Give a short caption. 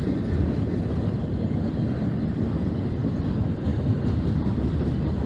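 Cars of a mixed freight train (boxcars, tank cars, flatcars) rolling past at close range: a steady rumble of steel wheels on rail with the clickety-clack of wheels over the rail joints.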